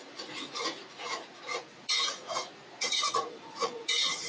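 A spoon stirring masala with a little water in a metal pot, scraping against the pot's sides and bottom in irregular strokes that get louder from about two seconds in.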